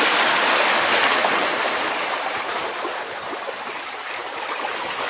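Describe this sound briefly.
Seawater washing and fizzing over a rocky shore.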